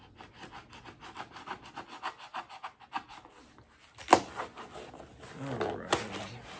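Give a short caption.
A blade cutting through packing tape and cardboard on a shipping box: a long run of quick scratchy strokes.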